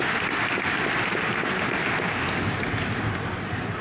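Audience applauding, the clapping thinning and fading away toward the end.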